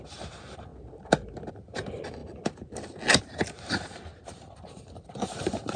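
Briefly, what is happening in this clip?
Unboxing handling noise from a cardboard phone box and its packaging: first scattered sharp clicks and scrapes as the sleeve is slid off and the box opened.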